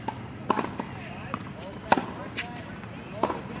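Tennis ball impacts on an outdoor hard court: sharp pops of the ball off the racket strings and the court surface during a groundstroke rally. The three loudest come a little over a second apart, and the loudest is about two seconds in.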